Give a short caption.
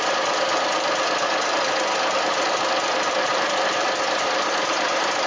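Komatsu six-cylinder turbo diesel running steadily in the boat's engine room, an engine that has just been rebuilt.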